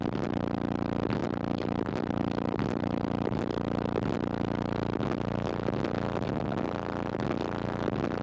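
Car-audio subwoofer driven to extreme excursion by a steady low bass tone, giving a loud, continuous droning buzz.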